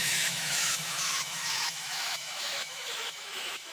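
Closing bars of a hard trance track: a pulsing white-noise sweep whose filter falls steadily in pitch, with no kick drum or bass under it, gradually fading out.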